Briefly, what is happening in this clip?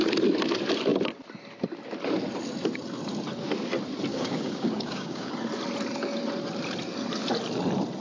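Steady wash of water and wind around a bass boat sitting on the lake, with a few light knocks.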